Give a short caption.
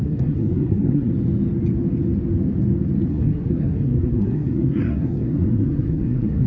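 Steady low rumble and hum of a Boeing 787-9 heard from inside the passenger cabin as the airliner rolls on the ground, its engines at a constant low power with no spool-up.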